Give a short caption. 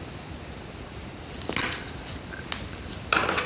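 Scissors snipping through a lipstick stick and plastic lipstick tubes and caps clicking as they are handled. A handful of separate sharp clicks and snips.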